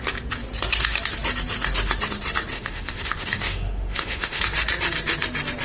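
Bristle brush scrubbing a chemical-wet circuit board in quick, repeated back-and-forth strokes, with a brief pause about four seconds in. The brush is worked lightly over the connector pins to lift carbon deposits.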